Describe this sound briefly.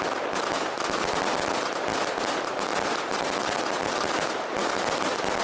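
Ten Helios Reno consumer firework batteries, each lit at both fuses, firing together: a dense, unbroken run of launches and crackling bursts.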